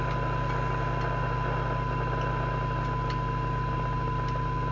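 Receiver audio from a President Walker ASC CB radio: a steady 1 kHz test tone from a signal generator, set at the weakest usable signal so that it sits in hiss, over a steady low hum and a few faint ticks. It is the weak-signal test tone used to peak the receiver's coils for best SINAD during alignment.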